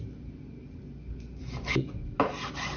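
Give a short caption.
Chef's knife cutting raw chicken on a wooden cutting board: irregular knocks of the blade on the wood, with soft scraping between them.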